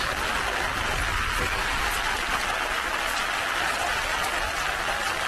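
Light rain falling, a steady soft hiss with a few single drops ticking.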